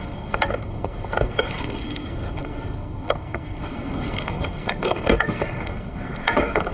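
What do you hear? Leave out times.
Footsteps through dry grass and brush.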